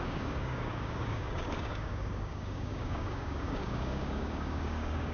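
Motor scooter engine running steadily while riding, with a steady rushing noise of road and wind.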